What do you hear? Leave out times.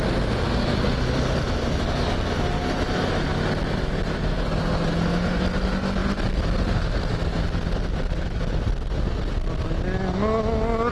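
Kawasaki Versys 650's parallel-twin engine running under way over a steady rush of wind and road noise. Its pitch climbs slowly as the bike gathers speed.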